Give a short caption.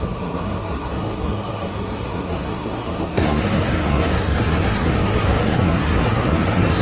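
Steady rushing of whitewater river rapids.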